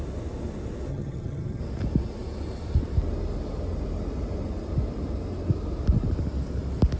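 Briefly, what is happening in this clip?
Steady low vehicle rumble heard from inside a pickup truck's cab, with a handful of scattered sharp clicks.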